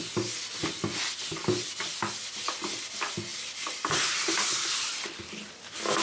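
0000 steel wool wet with mineral spirits scrubbed back and forth over a stripped oak tabletop: quick repeated rubbing strokes, with one longer hissing stroke a little past the middle. Near the end a cloth wipes across the wood.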